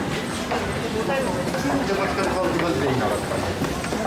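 Footsteps clicking on a hard floor, a step every half second or so, with faint voices of other people talking in the background.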